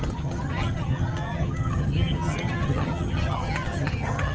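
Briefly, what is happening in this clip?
Many overlapping voices of young softball players and spectators calling out and chattering at once, several of them high-pitched, over a steady low rumble.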